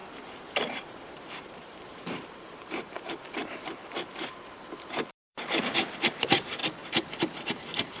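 A fixed-blade TFK T8 knife scraping and shaving bark off a fallen log in short, irregular strokes. After a brief cut-out a little past halfway, the strokes come quicker and louder.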